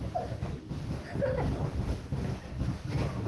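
A dog pawing and treading at a fabric bean bag bed to rearrange it into a comfortable shape, the cover rustling and the bag's filling shifting in a run of soft, irregular scuffs.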